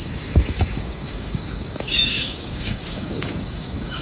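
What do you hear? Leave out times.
A steady chorus of insects in summer woods.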